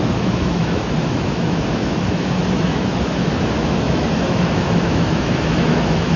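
Steady hiss of heavy, wind-driven rain in a strong gusty wind.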